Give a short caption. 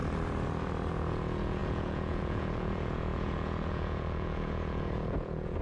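Motor vehicle engine running steadily during a ride, with road rumble.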